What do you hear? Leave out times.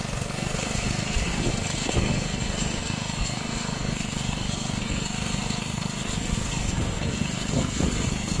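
Small engine of a self-propelled blade harrow (guntaka) running steadily under load as it works the soil between crop rows, with irregular knocks and rattles.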